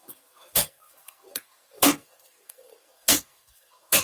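Five sharp kitchen knocks, a little over a second apart, each short and loud, with a slight ring on one of them.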